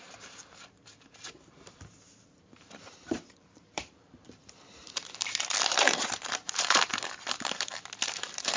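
Foil Pokémon booster pack wrapper crinkling and tearing as it is pulled open by hand, starting about halfway in. Before that come only a few faint clicks.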